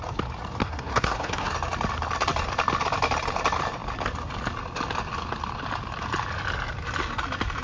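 Footsteps on a road, with rustling and knocks from the handheld phone: many irregular clicks over a steady noisy hiss.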